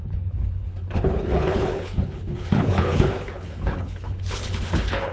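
Charcoal chunks and dry leaves scraping and rattling as they are tipped out of a rusty steel bowl into a plastic trash bin, with a few sharp knocks of the bowl.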